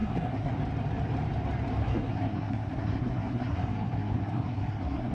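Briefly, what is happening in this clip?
Big exposed engine of a vintage racing car running at a loud, steady idle, with an even low note that holds unchanged throughout.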